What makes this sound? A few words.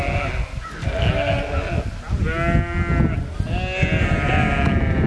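sheep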